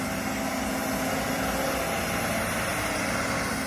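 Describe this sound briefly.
Komatsu hydraulic crawler excavator's diesel engine running steadily as the machine digs and swings.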